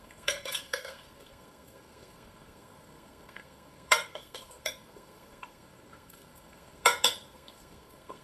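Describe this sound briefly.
Metal fork clinking and scraping against a glass bowl while scooping food, in three short clusters of sharp clicks.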